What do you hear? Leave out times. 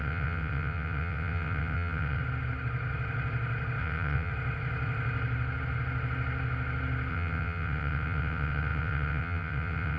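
Yamaha YXZ1000R side-by-side's engine running steadily, heard from inside the cab.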